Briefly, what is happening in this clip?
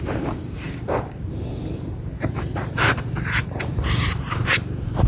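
Irregular rustling and scraping as tomato plants are brushed and handled at close range.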